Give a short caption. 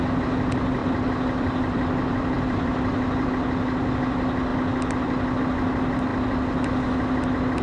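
Steady hum of a narrow-gauge train, holding one even tone.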